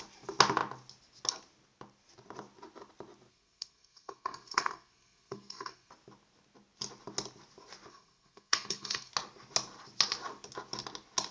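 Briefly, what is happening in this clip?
A black fountain pen and a red ballpoint pen clacking against each other and knocking on a tabletop in a pen fight.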